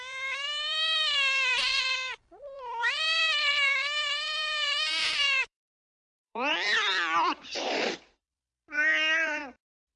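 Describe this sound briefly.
A cat meowing over and over.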